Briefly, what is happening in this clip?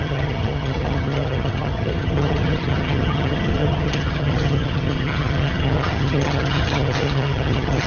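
Outdoor street ambience: a steady low rumble.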